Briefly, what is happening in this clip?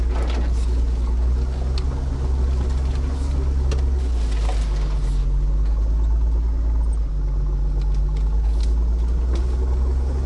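Toyota Land Cruiser 80 heard from inside the cabin while driving slowly over a rough forest track: a steady low engine drone whose pitch eases up and down with the throttle.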